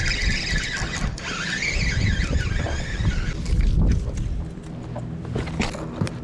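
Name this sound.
fishing reel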